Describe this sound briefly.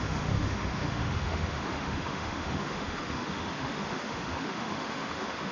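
River water flowing steadily, a continuous rushing hiss.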